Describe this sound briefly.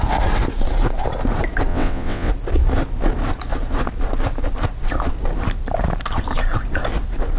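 Close-miked biting and crunching of a frozen block of basil-seed ice, with crackling chewing throughout.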